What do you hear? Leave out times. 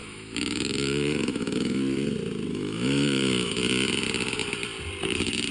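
Motocross dirt bike engines revving, their pitch rising and falling several times as the bikes accelerate and ease off.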